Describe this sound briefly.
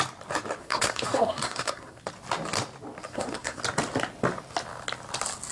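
Plastic and cardboard toy packaging being handled and crinkled.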